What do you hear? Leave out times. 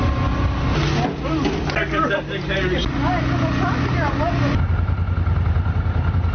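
A motor engine running with a steady hum beneath people talking.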